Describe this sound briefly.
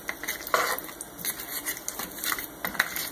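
A cooking utensil repeatedly clicking and scraping against a skillet as chicken and vegetable stir fry is stirred through its sauce, over a steady sizzle from the pan.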